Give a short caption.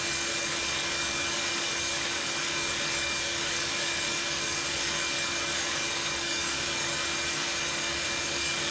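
Shop vacuum running steadily, an even rushing noise with a constant whine, while soot is cleaned out of a gas boiler's firebox.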